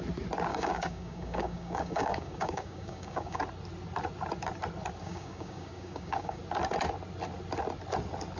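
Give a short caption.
Plastic toy garbage truck handled by hand: irregular clicks, knocks and scrapes from its grabber arm and plastic parts.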